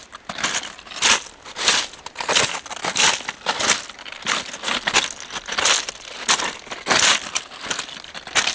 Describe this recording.
Walking on the big pebbles of the Penly beach near the small village called Berneval.